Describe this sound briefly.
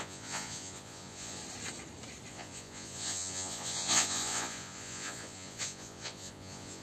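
A sheet of A4 paper being folded by hand: faint rustling and the scrape of fingers pressing the creases flat, with a few sharp crinkles.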